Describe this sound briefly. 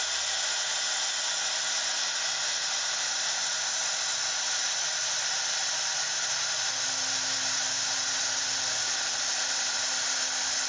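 CNC router spindle running steadily with a high-pitched whine while its V-bit engraves lettering into a board, the bit hissing as it cuts.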